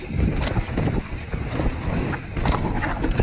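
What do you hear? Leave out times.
Mountain bike descending a dirt forest trail: wind buffeting the camera microphone over the rumble of tyres on dirt.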